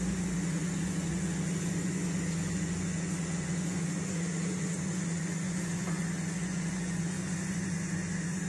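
Steady electric fan hum with a rush of moving air, unchanging throughout.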